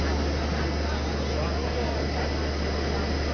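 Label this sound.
airplane cabin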